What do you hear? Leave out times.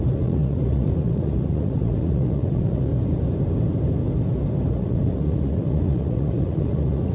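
Cabin noise of an Embraer 175 on its takeoff roll and climb-out: the twin GE CF34-8E turbofans at takeoff thrust and the runway rumble blend into a steady, low rumble heard from inside the cabin.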